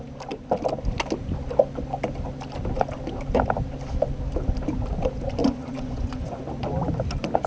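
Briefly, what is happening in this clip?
A fishing reel being cranked with rapid mechanical clicking as a hooked fish is reeled in to the net, over the steady hum of the boat's motor.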